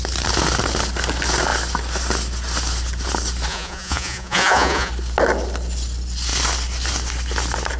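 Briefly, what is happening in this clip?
Hands snapping and crumbling slabs of hardened baking soda in a plastic bowl: irregular dry crunching and crackling with soft powdery crumbling in between, and a few sharper cracks.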